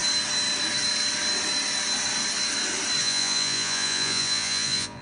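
Pressure washer spraying water onto a car's side panel: a steady hiss of spray with a steady high whine from the machine, cutting off suddenly near the end.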